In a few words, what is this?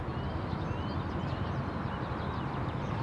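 street traffic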